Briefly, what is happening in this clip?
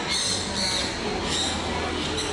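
Birds squawking and screeching over and over in a loud, near-continuous series of high-pitched calls.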